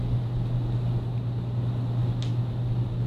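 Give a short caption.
A steady low hum.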